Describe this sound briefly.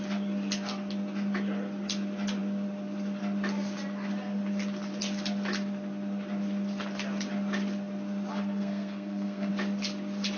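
FR-770 continuous band sealer running with a steady motor hum, over the crinkling and crackling of plastic and foil bags being handled and fed into it.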